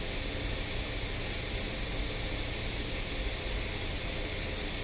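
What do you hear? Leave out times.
GMC Acadia V6 engine idling steadily, a constant low hum with hiss. The engine has a mild misfire on cylinder 1.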